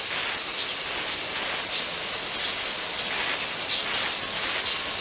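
Ultrasonic water tank running: a steady hiss from the cavitating water that swells and fades irregularly every second or so.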